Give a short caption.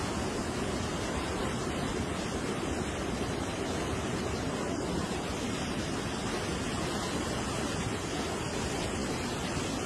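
River in flash flood: a torrent of muddy floodwater rushing past in a loud, steady rush of water.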